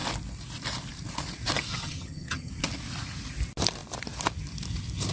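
Dry leaf litter and twigs rustling and crackling as hands work through them and feet shift on them, with several sharp crackles scattered through.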